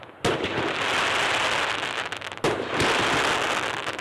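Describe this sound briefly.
A 16-shot finale rack firework going off: a string of launch thumps and aerial bursts, each with a fading tail.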